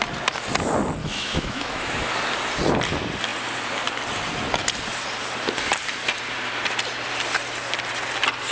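Ice hockey skates scraping and carving on the ice, with sharp clacks of sticks and puck scattered throughout, over a steady low hum.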